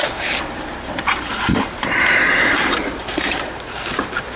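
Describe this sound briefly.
Handling noise from assembling a piano stand: scattered clicks and knocks as the plastic pedal unit and small hardware are picked up and turned over.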